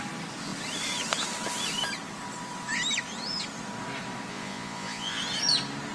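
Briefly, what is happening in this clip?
Eurasian coot chicks peeping: about ten short, thin, high calls come at irregular intervals, over a faint steady low hum.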